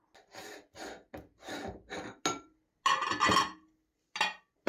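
A metal spoon scraping melted chocolate ice cream off the face of a metal meat grinder in a run of short strokes, then louder clanks and clinks of metal as the grinder's perforated plate is pulled off.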